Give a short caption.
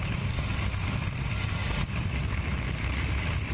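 de Havilland Tiger Moth's Gipsy Major four-cylinder inverted engine running steadily at take-off power, with slipstream rushing past the open cockpit, through the take-off run and climb.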